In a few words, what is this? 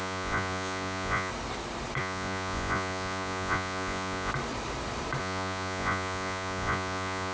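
leather strop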